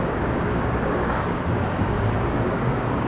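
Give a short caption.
Steady road traffic rumbling along a busy city street.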